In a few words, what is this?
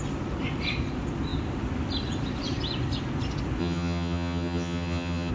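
bird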